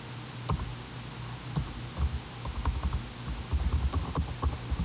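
Computer keyboard being typed on while a password is entered: single key clicks at an uneven pace, sparse at first and coming faster in the second half.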